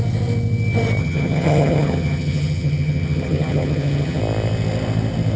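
Align T-Rex 800 DFC Pro HV electric RC helicopter in flight: its main rotor blades chop steadily with a fast, even low beat. A thin, steady high whine runs above it.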